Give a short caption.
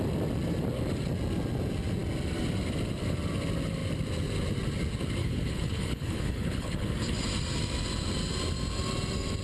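Aprilia Tuono V4R's V4 engine under way, heard through a steady loud rush of wind and road noise.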